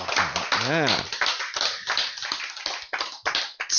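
An audience clapping: many separate, irregular claps that keep going after a short spoken word about a second in.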